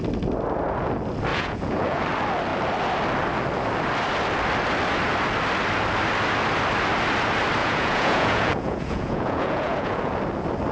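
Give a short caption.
Loud rush of airflow over a wingtip-mounted camera's microphone, mixed with the running of the RC plane's supercharged YS 115FZ-S four-stroke glow engine. The noise swells and fades as the plane manoeuvres.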